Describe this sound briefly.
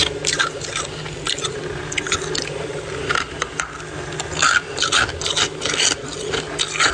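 Thick freezer frost being pressed and crunched, a steady run of squeaky, crackling crunches, over a steady low hum.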